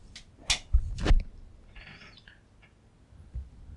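A room light being switched off: two sharp clicks in the first second and a half, the second with a dull thump, then faint rustling and a few small ticks.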